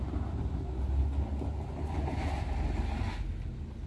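SUV engine running under load as it climbs a loose dirt-and-gravel slope, a steady low rumble, with a louder rushing noise of tyres on gravel from about two seconds in, lasting about a second and a half.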